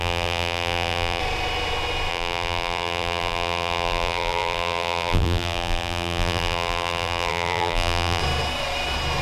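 Electric drill driving a step drill bit through a plastic air filter housing. The motor whines steadily, its pitch sagging briefly now and then as the bit bites. There is a single knock about five and a half seconds in.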